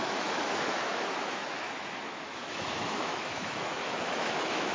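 Small lake waves breaking and washing up on a sandy beach, the surf swelling, easing briefly, then swelling again.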